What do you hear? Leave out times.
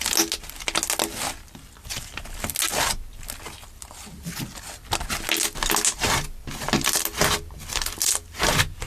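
Hands squishing, stretching and folding a soft, poppy slime, giving irregular runs of sticky crackles and little pops.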